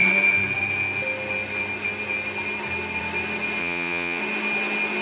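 Electric mixer grinder running at a steady speed with a high whine, blending milk, cream, sugar and condensed milk in its jar.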